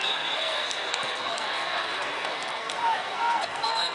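Echoing din of a large arena hall full of volleyball courts: volleyballs being struck and bouncing on the courts, voices, and a few short squeaks near the end.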